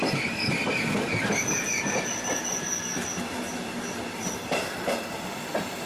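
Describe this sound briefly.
Passenger train running along the track, heard from the side of a moving carriage: a steady rumble of wheels on rail with scattered clicks.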